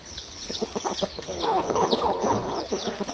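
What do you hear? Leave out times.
Free-range chickens clucking around a yard. Short knocks and scrapes come from fish being cleaned and cut on a wooden board.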